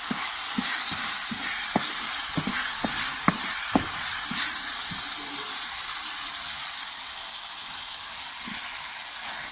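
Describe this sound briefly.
Sliced onions sizzling in oil in an aluminium karahi with a steady hiss, stirred with a wooden spoon that scrapes and clicks sharply against the pan many times.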